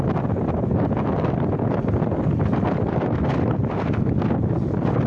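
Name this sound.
wind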